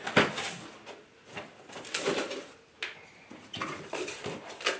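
Handling noise from unpacking a grow tent kit: a string of sharp knocks and clatters at irregular intervals, with the loudest one about half a second in.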